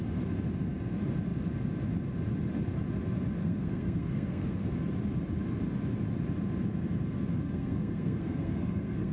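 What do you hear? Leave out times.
Boeing 747-400 cabin noise during the climb-out after takeoff: the steady roar of the four engines at climb power and the rush of air past the fuselage, heard from a window seat over the wing.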